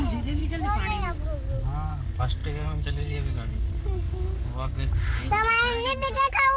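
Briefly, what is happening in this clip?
Steady low rumble of a Hyundai Creta heard from inside the cabin while it drives slowly over a rough off-road track.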